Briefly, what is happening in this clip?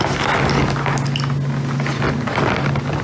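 Cardboard advent calendar box being handled and turned over: scattered light taps, scrapes and rustles of fingers on the card.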